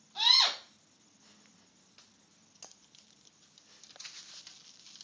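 A parrot gives one short, loud call about half a second in, rising then falling in pitch. After it come faint scattered clicks and scratches of a green-winged macaw's claws and beak on a wooden dresser top.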